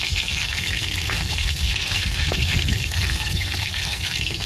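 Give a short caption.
Breaded fish fillet frying in a pan of hot oil: a steady sizzle full of fine crackles.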